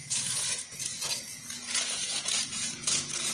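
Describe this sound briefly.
Large dressmaker's shears snipping along a spiral line through thin pattern paper, a run of short, irregular cuts with the paper rustling as it is turned.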